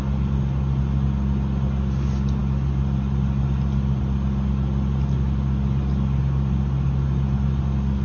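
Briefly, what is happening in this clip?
Steady low mechanical hum, unchanged throughout.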